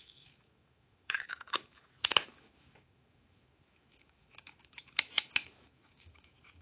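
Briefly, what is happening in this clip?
Hands handling small plastic toy containers and tubes: scattered clicks and taps of lids and caps, with brief crinkling and scraping, separated by quiet gaps.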